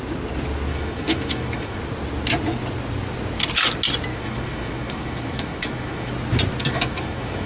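Light clicks and taps of plastic wobblers being hung on the wire holders of a metal lure-painting rack, the loudest pair about three and a half seconds in.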